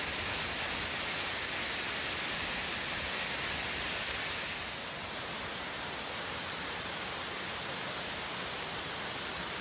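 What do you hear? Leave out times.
Multi-tiered waterfall cascading over limestone terraces: a steady, dense rush of falling water.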